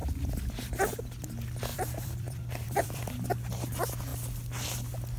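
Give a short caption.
Three-week-old Labrador puppies suckling at their mother.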